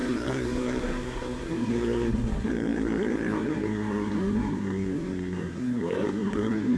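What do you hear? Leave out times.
Motorcycle engines running in traffic, their pitch rising and falling over and over as the bikes speed up and ease off, with steady wind rumble on the handlebar-mounted camera.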